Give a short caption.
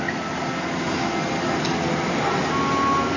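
Caterpillar 320D GC excavator's diesel engine running steadily under load while its bucket digs and scoops dirt.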